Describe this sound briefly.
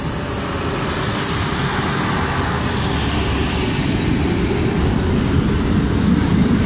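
Ferromex hi-rail Freightliner truck with Brandt road-rail gear pulling four hopper cars past on the rails.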